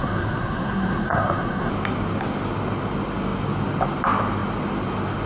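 A spoon stirring shredded cabbage and flour in a glass mixing bowl, clinking sharply against the glass about a second in and again, louder, about four seconds in, with a few lighter ticks between. A steady low hum runs underneath.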